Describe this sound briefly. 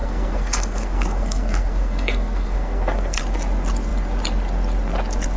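Close-miked biting and chewing of a soft pork floss bread roll in a thin wrap, with many scattered small clicks and smacks from the mouth, over a steady low hum.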